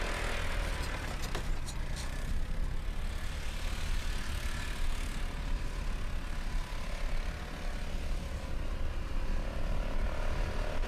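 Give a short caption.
Polaris Sportsman 570 ATV's single-cylinder engine running and revving up and down under load as the ATV, rear tyres chained, pushes through deep crusted snow towing a loaded sled.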